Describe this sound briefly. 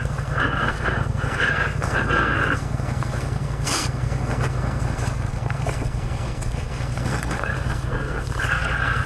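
Wind buffeting the microphone in a steady low rumble, with footsteps crunching on a dirt forest road and a high buzz that comes and goes in short pulses.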